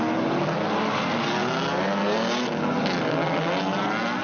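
Drift cars' engines revving, several engine notes rising and falling over one another, over a loud hiss of tyre squeal.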